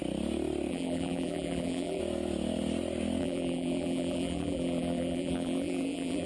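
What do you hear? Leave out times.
Yamaha WR450F dirt bike's single-cylinder four-stroke engine running hard on a wooded singletrack, heard up close from on the bike. The revs keep rising and falling as the rider works the throttle through the trail.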